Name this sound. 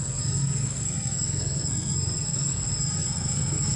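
vehicle engine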